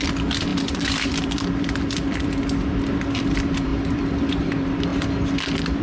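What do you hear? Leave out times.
Scattered light clicks, knocks and rustling from camping gear being handled.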